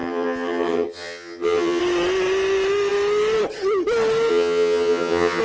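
A man's voice yelling three long sustained notes, each a step higher in pitch than the one before, with short breaks between them. It is an imitation of a car engine revving up through the gears.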